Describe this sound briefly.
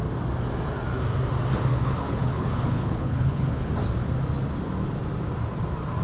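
Steady rumble of road traffic, with a few faint clicks scattered through it.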